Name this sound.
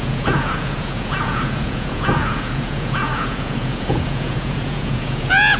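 crow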